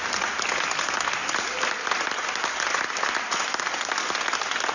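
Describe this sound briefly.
Audience applauding: dense, steady clapping from many hands, with sharp individual claps from someone close by.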